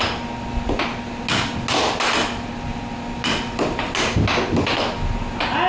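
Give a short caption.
Air hockey game: the plastic puck and mallets clack sharply against each other and the table's rails, about a dozen knocks at an irregular pace.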